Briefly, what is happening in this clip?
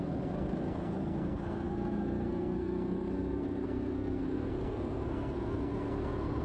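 Birel N35 go-kart's engine running hard, heard from on board.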